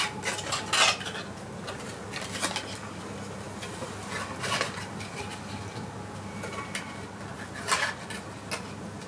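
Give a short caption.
Playing cards being handled and laid flat onto a house of cards.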